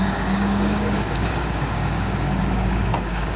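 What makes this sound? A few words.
skidder engine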